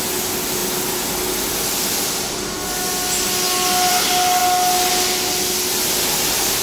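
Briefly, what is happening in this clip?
CNC nesting router with an automatic tool changer running a cutting job on a wooden panel: a steady machine hum with a constant whine. A higher spindle tone swells and fades several times as the head works the board.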